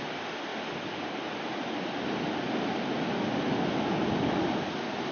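Ocean surf washing onto the beach: a steady, even hiss of breaking whitewater.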